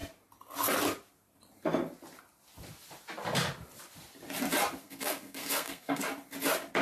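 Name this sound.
knife chopping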